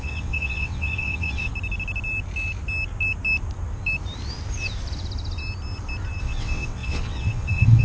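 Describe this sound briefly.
Metal-detecting pinpointer beeping in short, irregular high-pitched pulses, at times running on into a longer tone, as it is worked over buried metal in the soil (a bottle cap).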